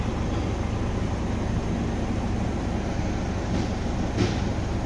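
Petrol engine of a Nissan Urvan NV350 van idling with its A/C compressor running during refrigerant charging, a steady low mechanical hum. There are a couple of faint clicks near the end.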